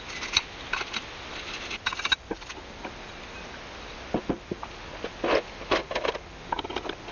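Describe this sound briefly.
Cast-iron and steel parts of a hand-cranked grinder being wiped and scrubbed in a brass pot of cleaning liquid. Scattered light metallic clinks and taps, with rag rubbing and liquid stirred, over a steady hiss.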